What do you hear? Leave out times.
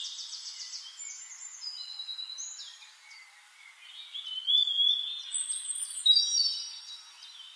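Small songbirds chirping and singing in repeated bursts of high, quick notes and trills, over a faint steady hiss; the sound is thin, with no low end.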